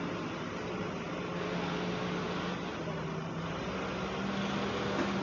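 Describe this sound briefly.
Heavy vehicle engines running steadily amid traffic noise on a construction site.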